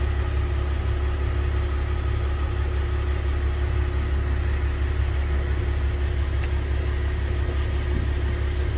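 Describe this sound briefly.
Vehicle engine idling steadily, a constant low rumble with a faint steady hum above it and no change in pitch or level.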